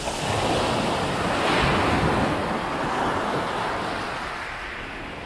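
Calm sea waves breaking and washing up a beach: one wash swells in just after the start, peaks about two seconds in and slowly drains away, with another starting near the end. Wind rumbles on the microphone underneath.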